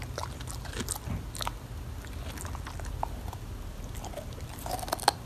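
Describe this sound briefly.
A pit bull chewing a raw carrot: irregular crunches and wet chewing.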